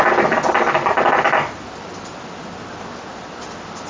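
Hookah water bubbling in the base as smoke is drawn through the hose: a rapid run of gurgles lasting about a second and a half, then stopping.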